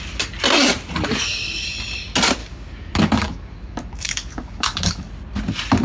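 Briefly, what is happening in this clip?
Packing tape pulled off the roll in four long, loud rips and pressed down onto a cardboard box, with rustling and knocks of the box being handled between them.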